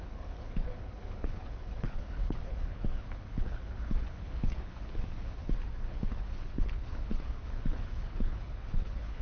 round walk in the city park near midnight with full moon rising, variety of fallen leaves, shout, fluid ambiance with rivulets due to intense rainy day - part 2